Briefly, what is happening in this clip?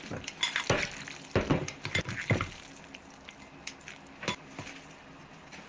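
Chopsticks tossing sauce-coated noodles in a ceramic ramen bowl.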